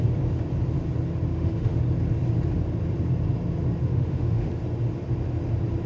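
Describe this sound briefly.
Cabin noise of a Volkswagen Golf IV driving on a snow-covered road: a steady low rumble of engine and tyres.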